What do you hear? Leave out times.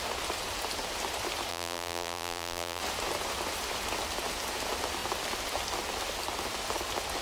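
Steady rain: a dense, even hiss of many small drops.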